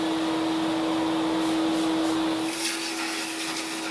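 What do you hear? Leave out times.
Vacuum cleaner running steadily with its hose sucking debris out of a plastic refrigerator crisper drawer, with occasional knocks of the nozzle against the plastic.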